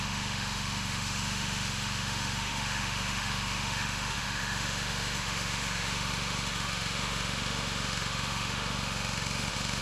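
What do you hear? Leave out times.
Small engine of a motor hoe (walk-behind rotary tiller) running steadily as it tills garden soil.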